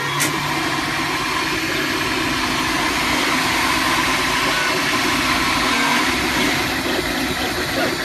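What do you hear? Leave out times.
MakerBot FDM 3D printer running mid-print: its stepper motors drive the extruder head and its cooling fan runs, giving a steady mechanical hum.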